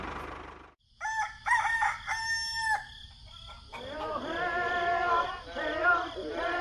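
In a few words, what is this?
rooster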